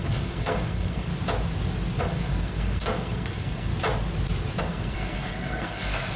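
Wood fire crackling in a stove: sharp pops about every second over a low steady rumble.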